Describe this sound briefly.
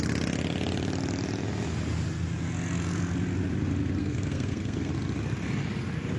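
Motorcycles riding past one after another at low speed, their engines running together in a steady stream, with revs rising as bikes pull away.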